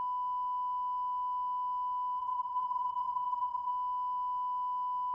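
Steady 1 kHz line-up test tone accompanying colour bars at the head of a video tape: one unbroken pure pitch.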